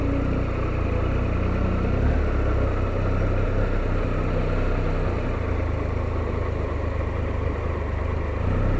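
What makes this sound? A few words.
motorcycle engine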